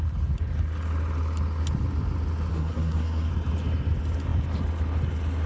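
Diesel tractor engine running steadily, a constant low drone.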